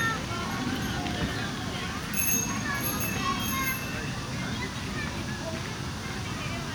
대한민국 서울특별시 서초구 양재2동 236 양재시민의숲 - Yangjae Citizens Forest, Children Playing, Cicada
Yangjae Citizens' Forest, Summer weekend. childrens playing traditional games, cicada
양재시민의숲, 여름 주말. 무궁화꽃이 피었습니다, 매미